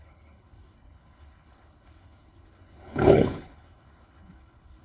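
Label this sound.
horse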